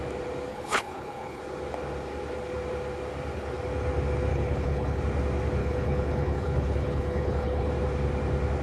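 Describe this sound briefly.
Interior of a New Flyer XD40 diesel city bus idling with a steady whine while stopped.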